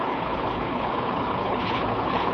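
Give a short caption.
Heavy articulated trucks driving slowly past one after another, their diesel engines running.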